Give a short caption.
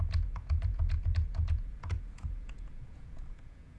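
Typing on a computer keyboard.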